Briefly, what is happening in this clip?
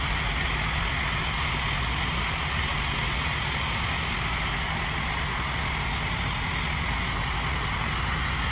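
Pressure washer with a jetter attachment shooting a high-pressure jet of water up into the gutters.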